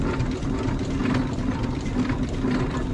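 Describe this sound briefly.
Fowler steam traction engine running under way.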